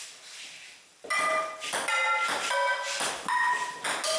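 A table tennis ball hit back and forth with frying pans: about six sharp metallic clangs in quick succession starting about a second in, each pan ringing briefly with its own pitch.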